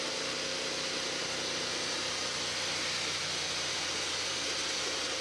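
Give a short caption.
Boss 302 V8 of a Ford F100 pickup running under way, heard from inside the cab together with road noise.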